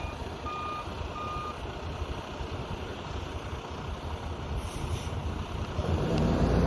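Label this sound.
truck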